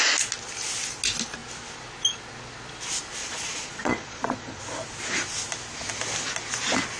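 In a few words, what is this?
butane torch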